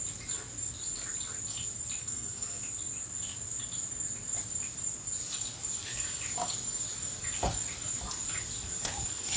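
Steady high-pitched chirring of a cricket, with a few faint ticks and taps and one louder knock about seven and a half seconds in.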